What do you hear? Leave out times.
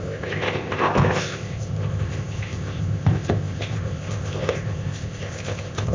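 Wire whisk mixing flour into batter in a plastic bowl, with faint irregular clicks and scraping.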